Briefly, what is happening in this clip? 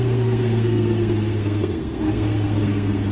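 Honda CBR650F's inline-four engine under way.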